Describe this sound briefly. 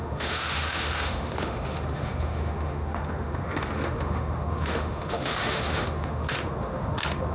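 Rustling and a few sharp clicks from gear being handled, over a steady low hum.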